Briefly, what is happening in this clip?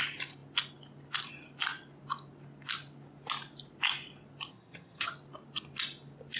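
Close-miked eating of grilled stingray and steamed rice: chewing and many short, wet mouth clicks.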